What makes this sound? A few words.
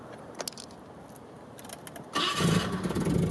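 car engine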